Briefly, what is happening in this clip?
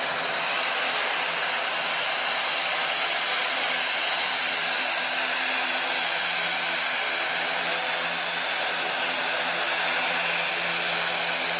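Dornier 328 turboprop engines running with propellers turning: a loud, steady turbine whine and hiss over a low drone of propeller tones.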